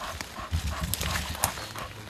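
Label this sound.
dog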